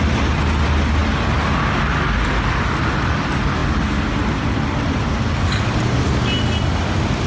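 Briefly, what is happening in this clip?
Distant jet rumble of a departing Airbus A319-132's IAE V2500 engines: a steady, broad roar that fades slowly as the airliner climbs away.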